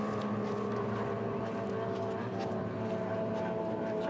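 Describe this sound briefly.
Two-stroke racing outboard engines on D Stock hydroplanes running at speed: a loud, steady drone whose pitch wavers slightly.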